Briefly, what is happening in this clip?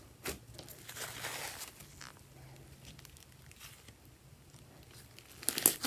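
Hands squeezing and stretching a large mass of slime. It gives off bursts of sticky crackling and popping clicks, with short quieter pauses between the bursts.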